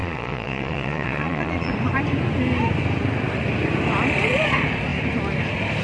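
Steady motor-vehicle engine noise that swells a little around the middle, with indistinct voices talking in the background.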